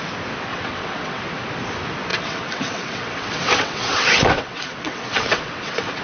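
Metal frame of a folding camp table clicking and clacking as its legs are spread open, with one louder knock about four and a half seconds in.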